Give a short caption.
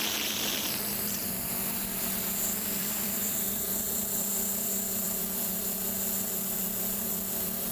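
A small camera drone's electric motors and propellers humming steadily in flight.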